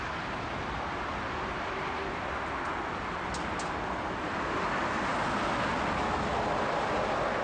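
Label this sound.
jet airliner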